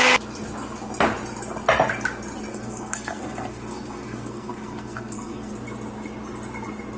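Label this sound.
blender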